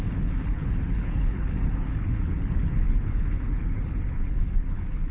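Steady road rumble of a car driving, heard from inside the cabin; it breaks off abruptly near the end.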